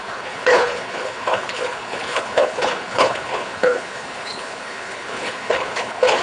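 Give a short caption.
A spatula stirring the onion and ginger-garlic base in a cooking pan, knocking and scraping against the pan in irregular clinks.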